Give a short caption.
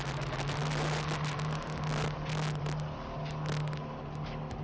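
Lada Niva engine running hard at steady high revs while driving over rutted, muddy grass, with frequent short knocks and jolts over the ground.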